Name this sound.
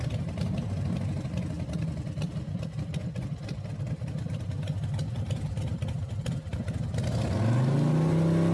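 motorcycle engine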